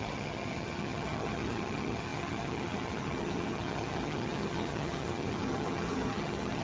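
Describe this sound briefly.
Inside the rear of a 2012 NABI 40-SFW transit bus on the move: its Cummins ISL9 diesel engine and road noise run steadily with a constant high whine.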